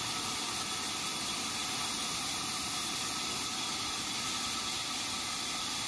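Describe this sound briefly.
Large vertical sawmill band saw running and ripping a thick bark-edged plank of yellow wood as it is pushed past the blade: a steady, unbroken hissing whine.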